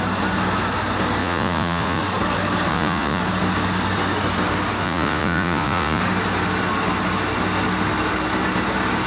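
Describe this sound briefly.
Wheat thresher running steadily: a low engine hum under a broad rushing noise.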